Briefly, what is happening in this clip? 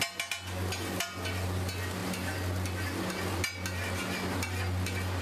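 Metal spatula scraping, chopping and stirring scrambled egg on a large flat iron griddle (tawa), with frying sizzle and about seven sharp clangs of the spatula striking the griddle. A steady low hum runs underneath.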